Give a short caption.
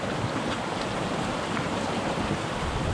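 Fast floodwater of a river in full flood rushing steadily, with a few light knocks.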